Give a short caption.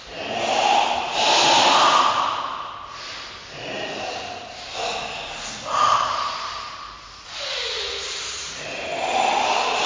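Goju-ryu ibuki breathing by several karateka in a sanchin-stance kata.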